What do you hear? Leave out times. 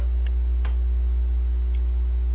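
Steady low electrical hum.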